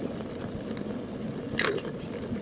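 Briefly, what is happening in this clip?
A bicycle ridden along a tarmac path, played back at double speed: steady tyre and wind rush, with frequent small clicks and rattles from the bike and its camera mount, and a few sharper knocks as it goes over bumps.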